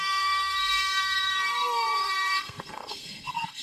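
Truck air horn sounding one long, loud, steady blast that cuts off suddenly about two and a half seconds in. A brief tone rising and falling in pitch passes through it near the middle.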